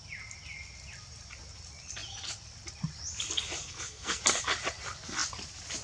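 Young macaques handling and eating banana pieces: a run of faint clicks, smacks and rustles in the second half, with a couple of short high squeaks, over a steady high background whine.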